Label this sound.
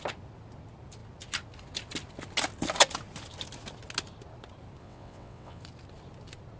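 tape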